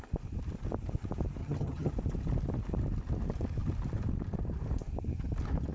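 Wind rushing over the microphone of a mountain bike's handlebar- or helmet-mounted camera, with the bike rattling and clicking quickly and irregularly as its tyres roll over a rough dirt trail.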